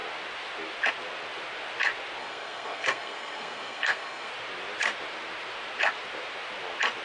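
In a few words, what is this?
clock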